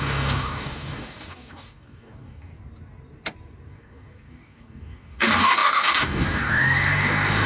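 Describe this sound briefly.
Maruti Suzuki Omni's 796 cc three-cylinder petrol engine idling evenly, without misfiring, after its throttle body has been cleaned.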